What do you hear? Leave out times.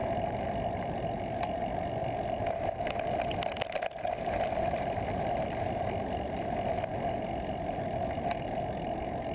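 Steady wind and road noise on a bicycle-mounted action camera while riding, with a constant hum-like band and a few short knocks and clicks from bumps in the road.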